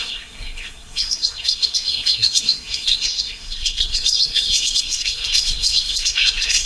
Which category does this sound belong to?
Sound effects > Animals